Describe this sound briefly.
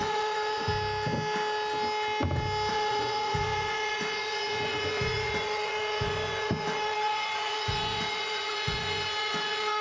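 Small handheld power-tool motor, likely a cordless trim router, running with a steady high whine. Its pitch sags slowly.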